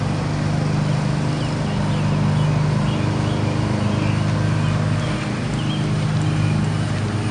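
A steady low mechanical hum with no change in level, with a few faint, short high chirps over it.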